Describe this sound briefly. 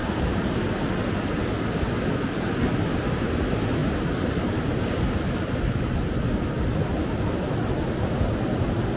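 Mountain stream rushing over rocks: a steady, even roar of water.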